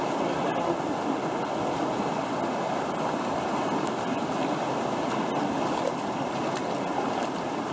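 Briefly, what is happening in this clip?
Steady rush of whitewater: a river wave pouring and breaking over a rock ledge.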